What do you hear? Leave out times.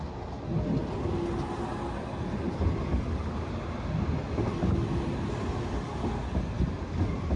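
Appenzeller Bahnen electric tram-train rolling slowly past at close range over station track and points.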